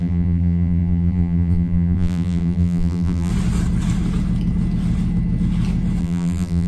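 Steady low hum throughout. A short crunch of a bite at the very start. From about one and a half seconds in, faint crinkling of a paper napkin being rubbed over mouth and hands, with chewing.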